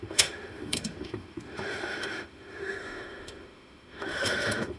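A man breathing quietly while straining in an awkward reach, three breaths a second or so apart. There are a couple of faint clicks near the start as a small machine screw and nut are fiddled into place.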